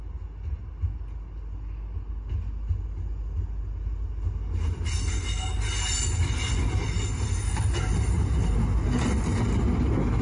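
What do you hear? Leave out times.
InterCity 125 high-speed train with Class 43 diesel power cars passing slowly round a curve.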